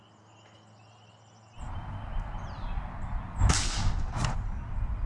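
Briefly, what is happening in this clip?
Plastic packaging of a giant gummy bear crinkling and clicking as it is handled.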